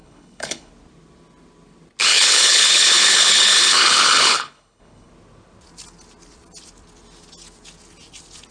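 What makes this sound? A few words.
food chopper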